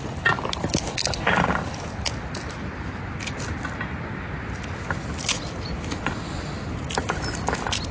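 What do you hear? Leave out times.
Pomegranate seeds being broken out of the fruit by hand: irregular small crackles of rind and membrane, with light clicks as the seeds drop onto an enamel tray.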